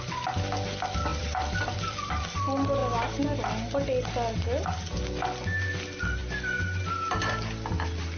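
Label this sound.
frying pan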